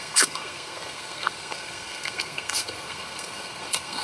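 Close mouth sounds of eating ripe durian flesh: three short, sharp sucking and lip-smacking sounds, one about half a second in and two near the end, with faint chewing between them.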